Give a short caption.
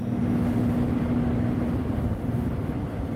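Car driving on a snow-covered road, heard from inside the cabin: steady engine drone and road noise.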